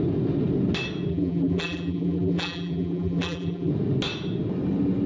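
Cross-peen hand hammer forging hot Damascus steel to spread the cleaver blade wider: five ringing blows about a second apart. A steady low hum runs underneath.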